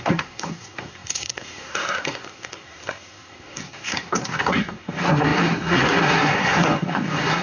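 Handling noise: a knock and rubbing at the start, then after a quieter spell more rustling with two sharper knocks, as plastic toys and the phone are moved against a wooden shelf.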